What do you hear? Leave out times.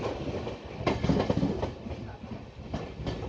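Passenger express train in motion, heard from its coach doorway: steady wheel-and-rail rumble with continual clickety-clack of the wheels over the track.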